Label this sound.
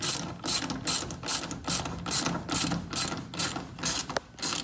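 ratchet wrench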